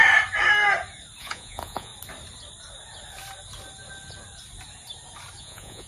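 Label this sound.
rooster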